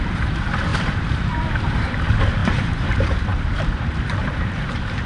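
Rough, choppy sea washing around a sea kayak's bow, with wind buffeting the microphone in a steady low rumble.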